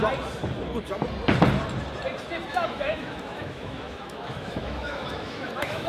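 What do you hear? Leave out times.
Boxing gloves landing punches during a live bout: a run of sharp, irregular thuds.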